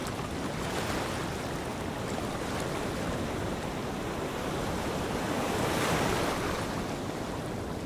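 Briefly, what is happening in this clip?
Ocean surf.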